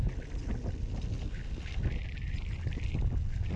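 Wind buffeting an action camera's microphone as a mountain bike rolls fast down a rough dirt track, with tyre noise on gravel and many short rattling knocks as the bike goes over stones.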